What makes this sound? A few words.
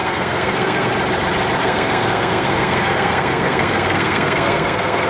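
engine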